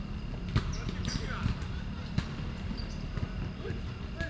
National Chi Nan University, Taiwan - Basketball court
Basketball court, Insect sounds, Traffic Sound
Nantou County, Taiwan, 25 April 2016, ~18:00